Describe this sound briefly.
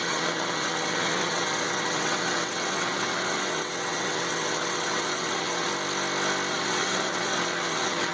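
Small 50cc ATV engine held at high revs in a chained burnout, rear tires spinning in place on wet ground.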